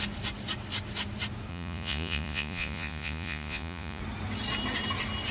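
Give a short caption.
Raw cauliflower florets grated on a stainless steel box grater.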